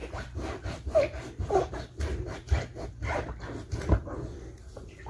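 A foot scrubber rasping the dead skin off a wet heel in quick, repeated strokes, about five a second, with a couple of brief squeaks early on.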